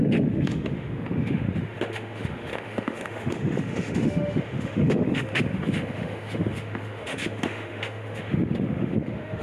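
Tennis serve and rally on a clay court: sharp racket-on-ball strikes about a second apart, with footsteps on the clay and wind rumbling on the microphone.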